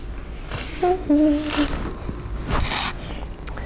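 Soft rustling and scraping of tarot cards being picked up and handled, in two short bursts about one and a half and three seconds in, with a brief murmured hum about a second in.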